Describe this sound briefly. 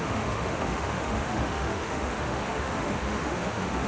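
Rocky stream running over stones below a waterfall: a steady, unbroken rush of water.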